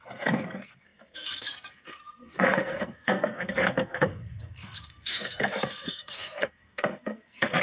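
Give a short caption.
Irregular metallic clinks and clatter of hand tools and brass valve parts being handled, as the valves are taken out of a pressure-washer plunger pump head.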